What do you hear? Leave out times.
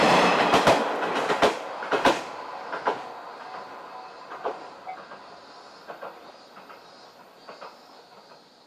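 KiHa 40-series diesel railcar passing: diesel engine rumble and wheels clacking over rail joints.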